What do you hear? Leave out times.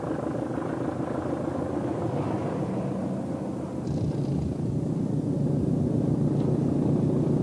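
Southern Region diesel-electric multiple unit approaching.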